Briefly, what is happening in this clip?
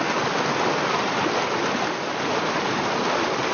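Mountain stream rushing steadily.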